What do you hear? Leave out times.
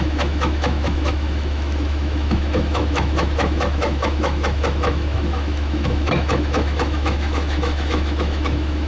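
Chef's knife chopping fresh parsley on a wooden cutting board.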